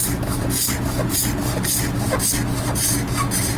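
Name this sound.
scraper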